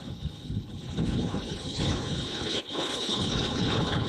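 Wind buffeting the microphone: a low, unsteady rumble that rises and falls.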